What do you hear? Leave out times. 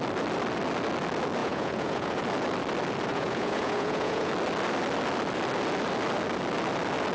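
Suzuki GSX-R sportbike's inline-four engine accelerating hard through the gears, its pitch climbing in several long rises with brief dips at the shifts. At high speed it settles into a steady rush of wind over the microphone, with the engine faint beneath it.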